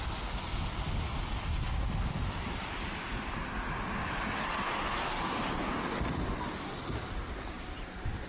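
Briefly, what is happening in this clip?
Tram drawing into a stop.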